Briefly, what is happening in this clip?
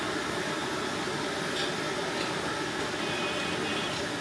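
Jilapi (jalebi) frying in a wide pan of hot oil, a steady sizzle with busy street noise around it. A few short high beeps cut in.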